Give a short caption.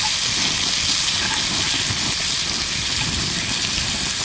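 Pork slices sizzling and frying in a cast-iron skillet as they are turned with chopsticks.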